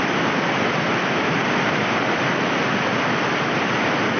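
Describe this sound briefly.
River water flowing, a steady rush that does not let up.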